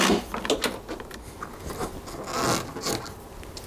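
CB antenna coaxial cable being pulled and drawn through the vehicle's interior trim: a short, sharp rasp right at the start, then light rustling and small clicks, with a softer drag of cable about two and a half seconds in.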